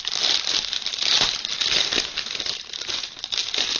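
Clear plastic bag of small diamond-painting drill packets crinkling and rustling as hands press and shift it, with the sharpest crackle about one and a half seconds in.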